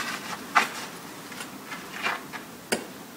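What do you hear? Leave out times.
A few sharp clicks and scuffing taps.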